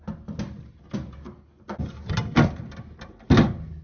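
Rubber hoses and plastic fittings being worked loose and pulled out of the casing of a stripped-down Viessmann Vitodens 100 combi boiler: a run of clunks, knocks and scrapes of plastic and metal. The loudest knocks come about two and a half and three and a half seconds in.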